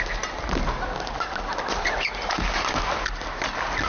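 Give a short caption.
Fast badminton doubles rally: rackets hitting the shuttlecock in quick, irregular exchanges, with short sneaker squeaks on the court floor between the hits.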